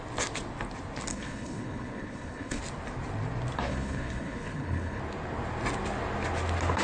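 Pisang bolen (flaky puff pastry) being cut into portions: faint scattered taps and crackles, with one sharper knock near the end.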